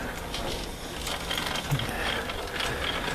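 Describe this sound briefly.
Traxxas TRX-4 K10 RC rock crawler's electric motor and gears running as the truck crawls over steel wire mesh, its tires and chassis clicking and knocking on the wire.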